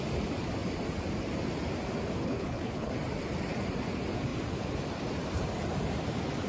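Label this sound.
ocean waves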